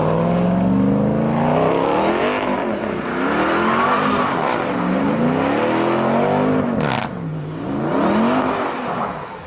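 Supercharged 6.2-litre V8 of a Ram 1500 TRX revving up and down several times while the truck spins donuts on loose dirt, with a brief hiss about six and a half seconds in.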